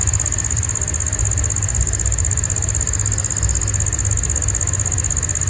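Insects trilling steadily outdoors, one high, even tone that does not let up, over a low rumble.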